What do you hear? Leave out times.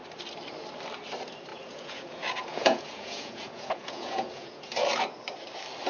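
Hands working the rear half-shaft free at a Nissan 350Z's differential: irregular scrapes, rubs and knocks of metal parts being handled.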